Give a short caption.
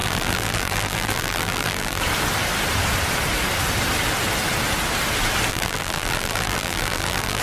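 Heavy rain pouring steadily.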